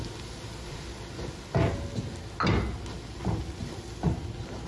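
A spatula knocking and scraping against the pot about five times as it stirs flour into butter-fried onion and carrot to make a roux, the loudest knock about two and a half seconds in, over a faint sizzle.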